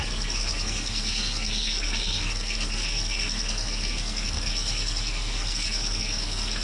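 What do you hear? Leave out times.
Outdoor insect and bird ambience.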